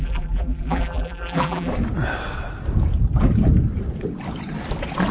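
Wind buffeting the microphone over a small boat drifting on choppy water, with water slapping against the hull in short knocks and a brief higher tone a little after two seconds in.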